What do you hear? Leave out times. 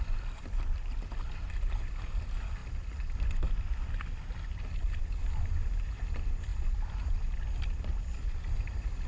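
A plastic sit-on-top kayak being paddled: water lapping and splashing at the bow, with small clicks and drips, over a steady low rumble of wind on the microphone.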